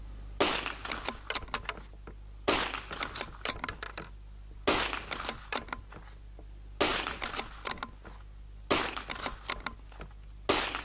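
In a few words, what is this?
rifle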